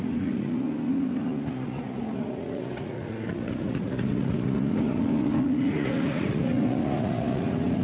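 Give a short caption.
Muscle-car racing cars driving through a corner one after another, several engines heard at once, each engine's pitch rising and falling as the cars accelerate and pass.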